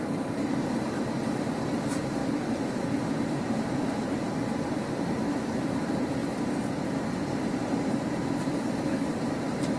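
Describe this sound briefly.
Steady cabin noise inside an Airbus A380-861 in flight: an even, low rush of airflow and Engine Alliance GP7200 engine noise, with a few faint ticks.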